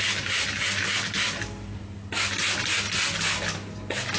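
Trigger spray bottle misting water onto hair: quick repeated squirts, about five a second, in three runs with short pauses between them.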